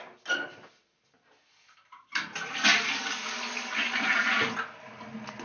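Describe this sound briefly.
Toilet with a close-coupled cistern flushing.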